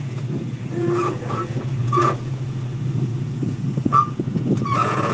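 Rock-crawling off-road vehicle's engine running slow and steady as it creeps down over boulders, with scattered knocks and scrapes of tires and chassis on rock and one sharp knock about four seconds in. The sound grows louder and rougher about four and a half seconds in.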